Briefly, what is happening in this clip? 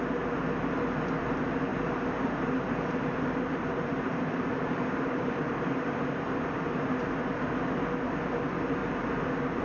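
Steady cabin noise inside a Boeing 737-800 at altitude: an even rush of airflow and engine drone with a low, steady hum.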